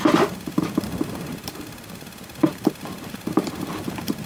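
Scattered soft clicks and rustles of a computer mouse's coiled USB cable being unbundled by hand.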